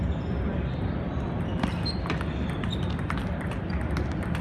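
Table tennis rally: a quick run of sharp clicks, the ball struck by the rackets and bouncing on the table, starting about two seconds in. Under it, the steady background noise of a large hall with other games going on.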